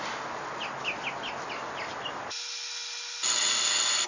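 Outdoor background with a run of short, high bird chirps. Then the hum of an InvisiClean ultrasonic cleaner, jumping for under a second to a loud, high-pitched buzz that cuts off suddenly.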